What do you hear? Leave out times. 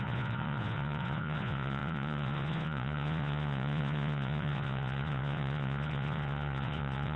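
Motorcycle engine running at cruising speed on the road, under a steady rush of wind and road noise.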